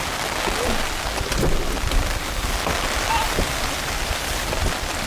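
Steady heavy rain pattering on an open umbrella held over the microphone, with a few scattered sharper drop hits and light knocks.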